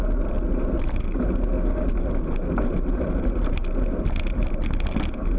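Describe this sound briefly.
Steady wind buffeting on the microphone of a handlebar-mounted camera, with tyre rumble on asphalt, from a bicycle descending a mountain road at speed.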